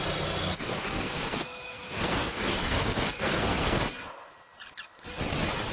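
Turning tool cutting a spinning persimmon blank on a wood lathe, throwing off shavings. The cutting noise comes in stretches, with brief breaks and a pause about three and a half seconds in before the cut resumes.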